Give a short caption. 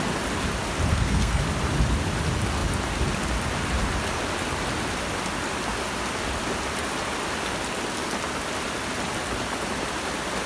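Steady rain falling through a forest.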